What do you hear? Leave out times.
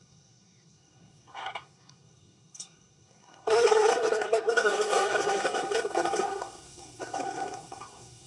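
Dried chickpeas tipped from a bowl into a metal cooking pot.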